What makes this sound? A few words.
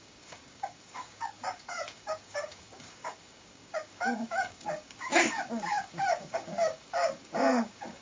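puppy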